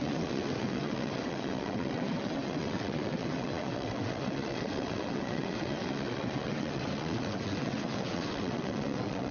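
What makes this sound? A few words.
freight train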